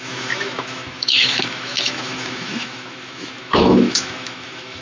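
Pages of a picture book being handled and turned: soft paper rustles and a click, then a louder flap of a page turning about three and a half seconds in.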